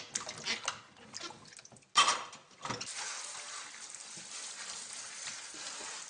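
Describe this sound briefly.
Quinces being washed by hand in a stainless-steel bowl in a sink.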